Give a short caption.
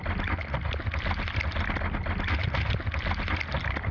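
Surf water rushing and splashing close to a camera at water level in choppy storm waves, loud and dense.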